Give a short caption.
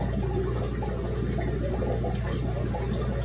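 Dwarf rabbit chewing a piece of dried apple, a fine continuous crunching over a steady low hum.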